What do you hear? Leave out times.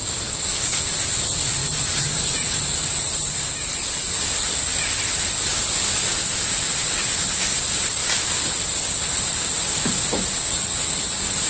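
Steady high-pitched insect drone.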